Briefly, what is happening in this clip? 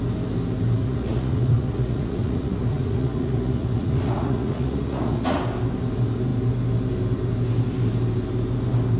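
Steady low machine hum.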